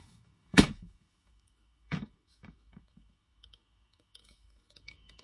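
Engine-room access door being unlatched and opened by hand: a sharp knock about half a second in, a softer knock a little later, then scattered light clicks.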